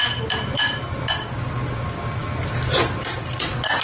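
Metal spoon clinking and scraping against a ceramic bowl while stirring wet raw fish and chopped vegetables in vinegar. Sharp ringing clinks come in two clusters, in the first second or so and again about three seconds in, with softer scraping between.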